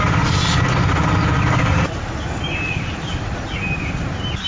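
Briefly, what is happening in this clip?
A motor hums steadily.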